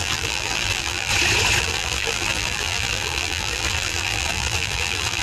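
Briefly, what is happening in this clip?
Small garden waterfall spilling over a rock ledge into a shallow pond: a steady trickle and splash of falling water.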